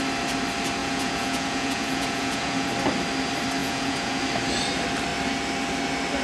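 Steady mechanical hum with several constant tones, like a fan or machine running, with a single light click a little under three seconds in.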